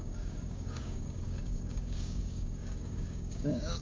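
Car engine and road noise heard from inside the cabin, a steady low hum as the car pulls out into the road.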